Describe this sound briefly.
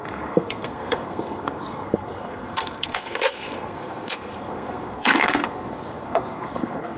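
Irregular sharp clicks and snaps of pliers working on a chain-link fence, gripping and pulling the wire and its metal fastenings at a fence post. A few of the snaps ring briefly.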